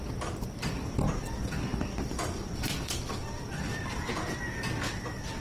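Light clicks and taps of thin wooden gear cutouts being handled and set down on a wooden board, with two sharp clicks close together about two and a half seconds in, over a faint steady high whine.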